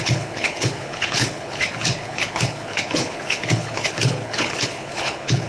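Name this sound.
playing cards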